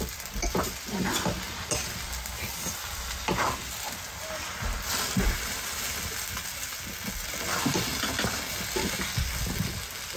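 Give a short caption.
Noodles sizzling in a metal kadai over a wood fire as a spatula stirs and lifts them, with frequent sharp clicks and scrapes of the spatula against the pan.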